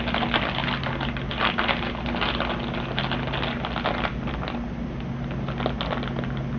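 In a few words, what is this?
plastic bag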